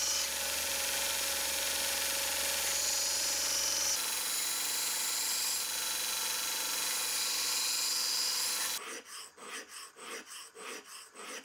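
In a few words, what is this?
belt grinder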